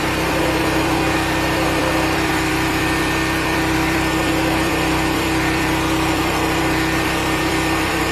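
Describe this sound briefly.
13-horsepower high-pressure sewer jetter's engine running steadily.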